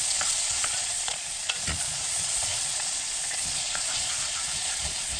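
Chopped onion and capsicum sizzling in oil over high heat in a stainless steel saucepan, with a wooden spoon scraping and knocking against the pan as they are stirred.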